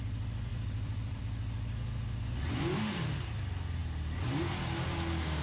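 1981 Suzuki GS650's four-cylinder engine idling, then revved twice on the throttle: a quick blip that rises and falls about two and a half seconds in, then a second rev about a second and a half later that stays high near the end.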